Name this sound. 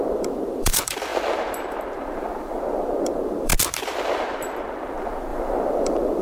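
rifle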